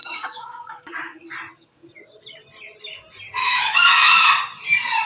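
Millefleur booted bantam chickens clucking, then a loud crow about three and a half seconds in, ending with a shorter final note.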